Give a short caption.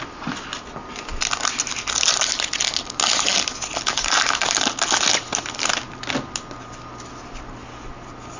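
Foil wrapper of an Upper Deck hockey card pack being torn open and crinkled by hand.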